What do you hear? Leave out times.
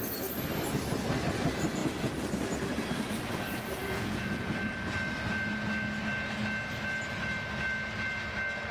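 Freight train of tank cars and covered hoppers rolling past, its steel wheels making a steady loud rumble on the rails.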